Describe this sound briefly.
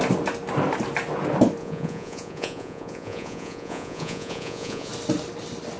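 Several puppies play-fighting on a tile floor.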